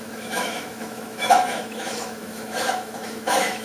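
A few short scrapes and rubs as a hand works inside a metal recessed ceiling-light can, fitting the LED retrofit light's socket adapter.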